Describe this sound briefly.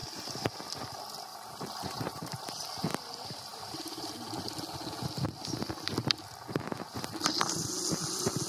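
Small waves lapping at a rocky shore, a steady watery wash with scattered knocks and clicks.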